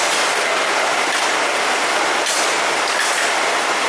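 Steady rushing noise of a parked tour coach with its engine running, broken by a few sharp clicks and knocks as people step down its door steps.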